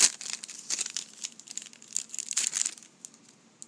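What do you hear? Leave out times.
The wrapper of a 1990 Score football card pack being torn open and crinkled by hand.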